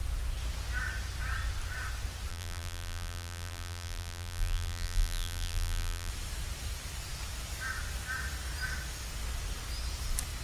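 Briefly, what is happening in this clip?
A bird calling in runs of short calls.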